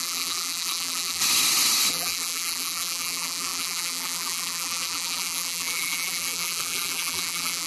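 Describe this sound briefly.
Large vertical band saw running and cutting through a timber slab, a steady hissing saw noise of the blade in the wood.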